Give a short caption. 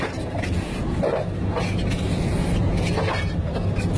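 Aerosol spray-paint can spraying in short hissing bursts over the canvas.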